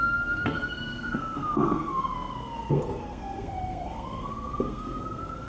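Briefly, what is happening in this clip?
A siren wailing.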